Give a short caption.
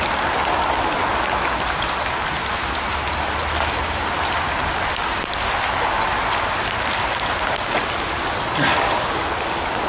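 Steady hiss of light rain with scattered drops ticking.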